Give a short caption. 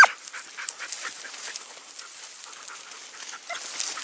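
Segugio italiano hounds giving tongue with short, high yelps while working a hare's scent.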